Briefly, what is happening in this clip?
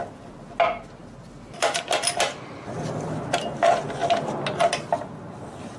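Scattered light metallic clicks and clinks of steel parts being handled inside an automatic transmission case, around the front band and its strut.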